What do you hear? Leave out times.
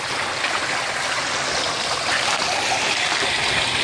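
Water splashing steadily from a tiered stone garden fountain.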